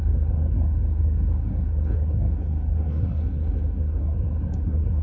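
Car engine idling, a steady low hum heard inside the cabin.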